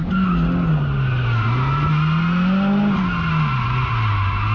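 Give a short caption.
Nissan 240SX's turbocharged SR20DET four-cylinder heard from inside the cabin while drifting.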